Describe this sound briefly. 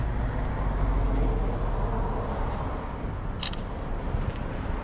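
Outdoor street ambience: a steady low rumble of road traffic, with a few short faint ticks.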